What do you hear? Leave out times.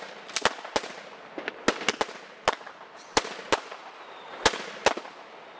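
Weco Walk of Fame 68-shot firework cake firing.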